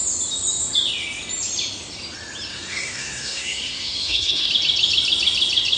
Thuin, Belgique - Birds in the forest
Common Chaffinch solo, European Robin, Eurasian Blackcap, a solitary Sparrow.
Thuin, Belgium, June 2018